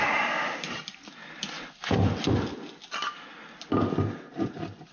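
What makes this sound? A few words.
wooden boards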